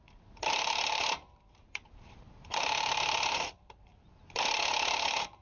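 Cordless impact wrench hammering in three bursts of about a second each, run back and forth on an outer tie rod end nut whose ball stud spins with it instead of breaking loose.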